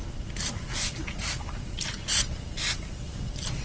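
Spray bottle of leave-in hair detangler spritzed onto hair: a series of short, faint hisses, about one every half second.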